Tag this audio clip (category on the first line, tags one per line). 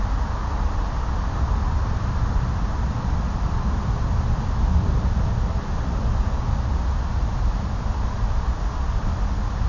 Soundscapes > Nature
alice-holt-forest
natural-soundscape
phenological-recording
field-recording
nature
soundscape
meadow
raspberry-pi